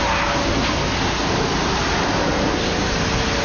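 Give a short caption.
Pressure washer jet spraying a semi trailer's wheels and tires: a steady loud hiss of water, with a faint steady hum underneath.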